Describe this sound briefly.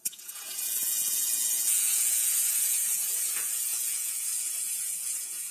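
Mustard and cumin seeds crackling and popping in hot mustard oil with sharp separate clicks.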